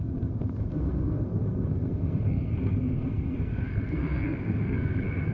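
Steady road and engine noise heard inside the cabin of a moving car, with a faint steady high tone coming in about two seconds in.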